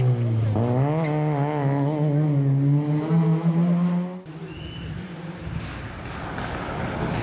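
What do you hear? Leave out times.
Rally cars driving hard on a stage: engines revving high, the pitch dropping and climbing again with gear changes and braking.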